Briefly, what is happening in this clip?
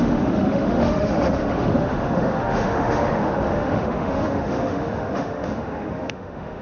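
Old tram running on street rails: a steady rumble of wheels and running gear, with a run of sharp clicks and knocks as the wheels pass over rail joints and points.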